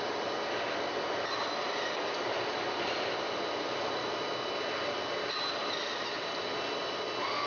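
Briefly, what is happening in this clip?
PADE CNC BASIC bandsawing centre running: steady industrial machine noise, with a few short louder bursts.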